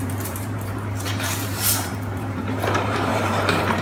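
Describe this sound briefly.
Hands opening a surprise-egg toy capsule and its plastic wrapper: scattered small clicks and short rustles of plastic.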